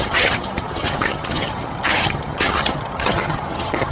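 Footsteps crunching on snow, a short crisp crunch roughly every half second to a second.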